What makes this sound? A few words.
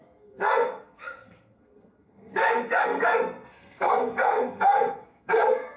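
dog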